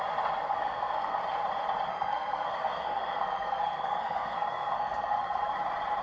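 Model locomotive's sound decoder playing a steady diesel engine running sound through its small onboard speaker, as the model of Bulleid prototype diesel 10201 runs slowly along the track.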